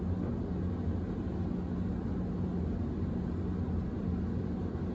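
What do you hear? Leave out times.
Steady low hum of a paint spray booth's ventilation fans.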